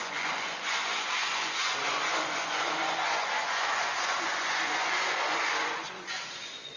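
Continuous rasping of a hand tool being worked quickly back and forth on a wooden door panel, in rapid even strokes, easing off near the end.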